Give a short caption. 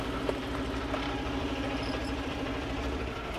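Kenworth W900L semi truck's diesel engine running steadily, with a few light clicks.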